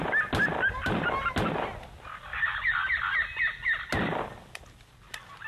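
Handgun shots: four sharp cracks in quick succession over the first second and a half, then another single shot about four seconds in, with two fainter shots after it.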